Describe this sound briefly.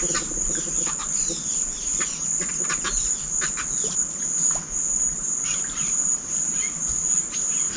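Insects trilling: a steady, high, finely pulsing chirr, with a few faint scattered clicks and short calls.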